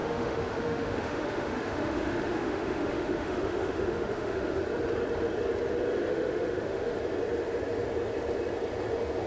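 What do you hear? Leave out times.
600 hp Challenger MT875E track tractor working under load as it pulls a Wishek 862NT disc through soil and tall, thick weeds: a steady drone with a held, slightly wavering mid-pitched whine.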